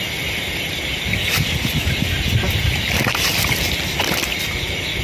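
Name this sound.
water splashing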